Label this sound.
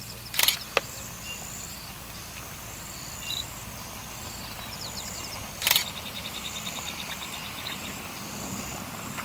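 ambience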